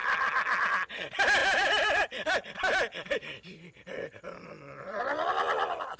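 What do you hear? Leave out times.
A person screaming and wailing without words in a series of loud, wavering, groaning cries, ending in a rising wail.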